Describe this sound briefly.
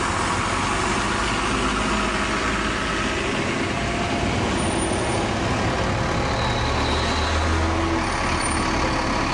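Diesel buses running and passing in street traffic, with a steady engine and road noise.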